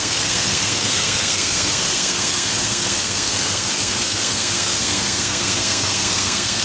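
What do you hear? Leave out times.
Coffee-processing plant machinery running: a loud, unchanging hiss with a low hum under it.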